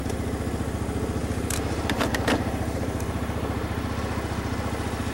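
Yamaha Grizzly ATV's single-cylinder engine idling steadily, with a few sharp clicks about two seconds in.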